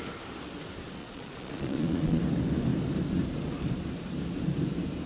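Thunder from an overhead thunderstorm: a low rumble that swells about one and a half seconds in and keeps rolling, over the steady hiss of rain.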